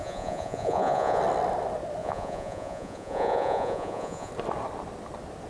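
A man breathing hard, with two loud breaths, the first about half a second in and the second a little past the middle, from the strain of holding a hooked fish on the rod.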